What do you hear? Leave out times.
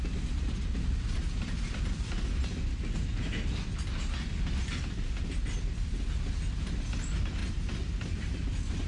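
A freight train of empty coal cars rolling past, a steady low rumble with a continual irregular clatter of wheel clicks over the rails.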